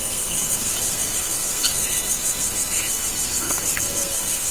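Insects chirping in a high, rapid, even pulse that holds steady throughout.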